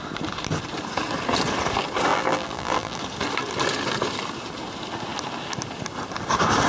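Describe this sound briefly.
Mountain bike riding over a loose, rocky dirt trail: tyres crunching on gravel and the bike rattling, with many irregular clicks and knocks.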